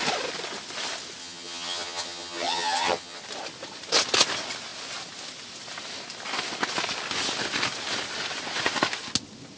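A person moving about on a packed-snow tent floor: jacket and fabric rustling, boots crunching on snow, and gear being handled with a few sharp clicks and knocks. About nine seconds in this stops abruptly, leaving only a steady soft hiss of wind.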